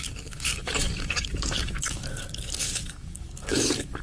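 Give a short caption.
Close-miked eating sounds: a person chewing and biting spicy Indonesian meatballs in broth, with irregular wet clicks and scrapes.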